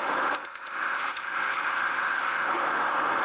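Forge running with a steady rushing roar, with a few light metallic clicks about half a second in and near the end.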